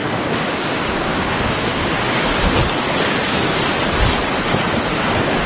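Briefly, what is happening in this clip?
River water rushing through riffles and small rapids, heard close to the water from a kayak, with wind buffeting the microphone in low thumps.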